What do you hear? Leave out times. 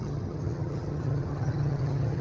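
A motor vehicle's engine passing on the street.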